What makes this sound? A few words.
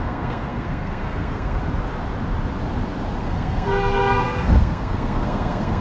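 traffic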